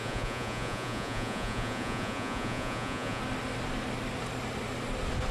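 Steady whir and hum of commercial kitchen fans and equipment, with a few soft low bumps near the end.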